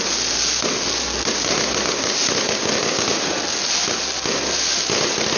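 Fireworks firing a continuous barrage at close range: dense crackling from glittering crackle stars, with sharper bangs every second or so and no pause.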